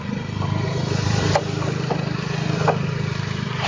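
A steady motor hum, like an engine running, with three sharp knocks about a second apart.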